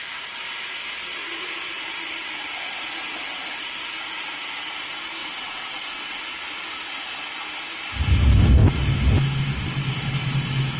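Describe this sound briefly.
A steady hiss.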